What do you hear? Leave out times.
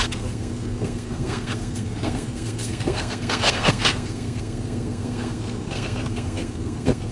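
Rotary cutter slicing through a double layer of double gauze fabric on a cutting mat, in several short scraping strokes.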